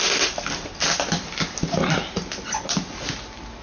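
Packing tape ripping and cardboard flaps being pulled and scraped as a taped cardboard box is forced open: a long tearing hiss at the start, another about a second in, then scattered rustles and clicks.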